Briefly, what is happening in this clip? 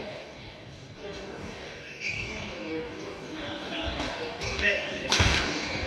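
Badminton doubles rally.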